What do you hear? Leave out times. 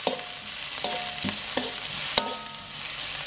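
Minced garlic and onion sizzling in oil in a wok, stirred with a metal spatula that clicks and scrapes against the pan.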